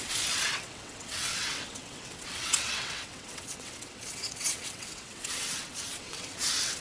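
A wet cloth dabbed again and again onto toner-transfer paper on a hot, freshly ironed copper circuit board. Each dab gives a short, soft hiss, about once a second, as the water meets the hot paper.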